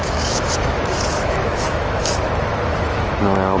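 Steady outdoor background noise with a few brief, faint scuffs in the first half. A man starts speaking near the end.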